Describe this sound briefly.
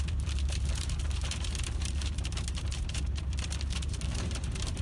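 Dense ticking of rain and hail drops on the windshield and roof of a moving car, over a steady low rumble of road and engine noise in the cabin.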